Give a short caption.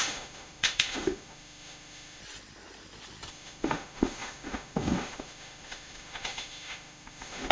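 Scattered knocks, clicks and scrapes of handling work: a wall panel, a ruler and tools being moved, laid down and picked up.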